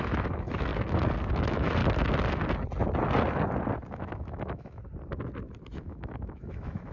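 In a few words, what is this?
wind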